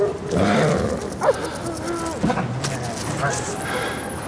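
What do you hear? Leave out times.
A man's short pained grunt.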